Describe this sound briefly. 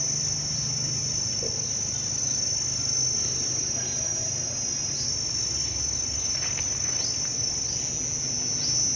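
A chorus of insects, crickets or cicadas, droning steadily at a high pitch.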